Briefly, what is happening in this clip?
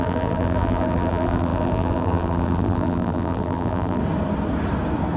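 Road traffic: cars driving over a railroad crossing.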